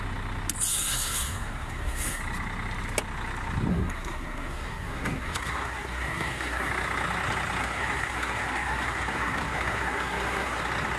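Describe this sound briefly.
Volvo FH12 dump truck's 12-litre six-cylinder diesel running steadily while its hydraulics tip the body up, with three short hisses of compressed air along the way.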